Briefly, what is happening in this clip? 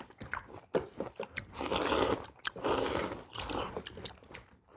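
People eating.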